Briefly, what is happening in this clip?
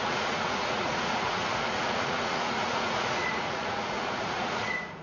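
Over-the-range microwave's exhaust fan running, a steady loud rushing.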